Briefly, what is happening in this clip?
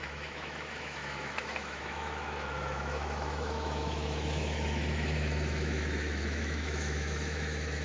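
Kioti compact tractor's diesel engine running steadily with its snowblower as the tractor drives toward the listener, growing louder.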